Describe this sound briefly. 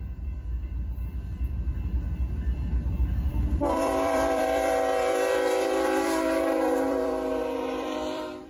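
BNSF diesel freight locomotive sounding its air horn as it approaches the grade crossing: a short blast.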